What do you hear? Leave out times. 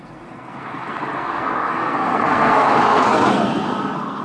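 A BMW 540i drives past on the road.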